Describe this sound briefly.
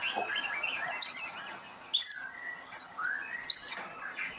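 Several caged songbirds calling and singing together: varied whistled notes, glides and chirps.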